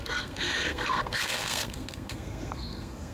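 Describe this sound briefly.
A knife blade shaving thin curls off a dry wooden stick to make a feather stick.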